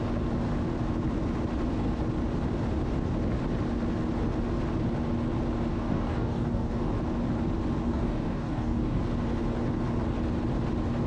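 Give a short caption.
Sea-Doo personal watercraft running at a steady speed: a constant engine and jet-pump drone that holds one pitch throughout, with wind rumbling on the microphone.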